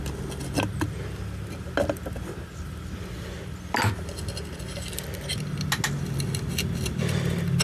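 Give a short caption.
Sped-up metallic clicking and clinking as a rusty steel car horn is dismantled with pliers and a screwdriver, its drilled-out rivet heads and tools knocking on the metal.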